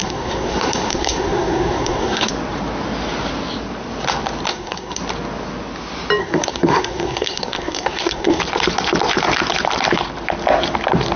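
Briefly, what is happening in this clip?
Silicone spatula mashing and stirring cream cheese with cream and condensed milk in a glass bowl. A few soft clicks come first.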